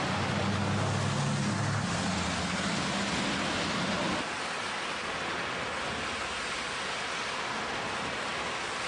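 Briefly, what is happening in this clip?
Road traffic on wet asphalt: a steady hiss of tyres on the wet road.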